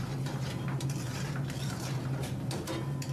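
Steel ladle stirring butter chicken in thick gravy in a pan on a gas burner, with several short clicks of the ladle against the pan. A steady low hum runs underneath.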